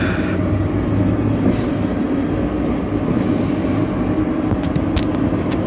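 A steady low mechanical hum, with a few faint clicks about three-quarters of the way through.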